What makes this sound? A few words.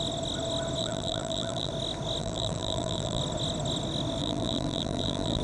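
insects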